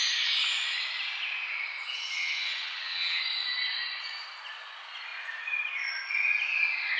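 A chorus of many birds singing and calling at once, their overlapping high whistled notes over a steady hiss of outdoor background noise. The chorus eases a little around the middle and swells again near the end.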